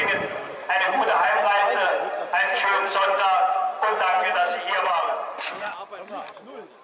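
Loud voices in short phrases, about one every second and a half, dying away over the last two seconds.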